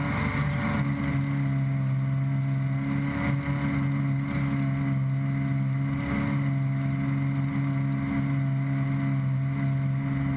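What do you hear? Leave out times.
Stand-up jet ski's engine running steadily under way, with water spray hissing against the hull.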